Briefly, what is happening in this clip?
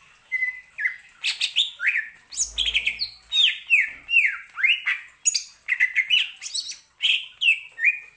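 Greater green leafbird (cucak ijo) singing: fast phrases of sharp, downward-slurred whistled notes.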